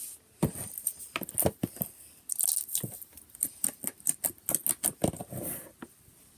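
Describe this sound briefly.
Glossy red slime being squeezed, poked and stretched by hand, giving irregular sticky pops and clicks.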